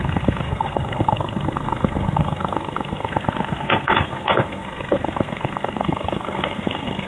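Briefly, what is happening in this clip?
Pencil marking on paper over card.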